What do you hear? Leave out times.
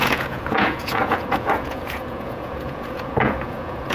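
A deck of cards shuffled by hand: about a dozen sharp, irregular slaps and flutters as the halves of the deck are split and pushed back together.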